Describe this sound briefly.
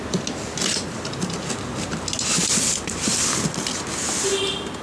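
Utility knife slicing through plastic packing tape and cardboard on a shipping box: scratchy cutting strokes mixed with many scattered sharp clicks and taps.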